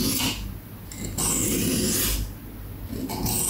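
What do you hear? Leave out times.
Knife blade scraping back and forth across a wet whetstone to grind a new edge on a badly damaged knife.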